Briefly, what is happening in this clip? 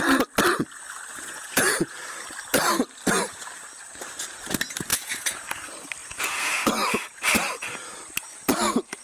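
A man drinking water straight from a freshly cut liana vine held upright.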